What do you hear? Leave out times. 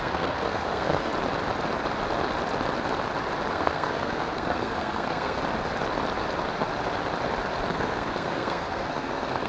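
Heavy rain falling steadily: a dense, even hiss of drops on roofs, paving and wet ground.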